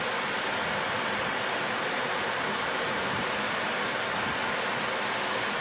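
Steady rushing noise of air streaming past a Boeing 737's flight deck on final approach.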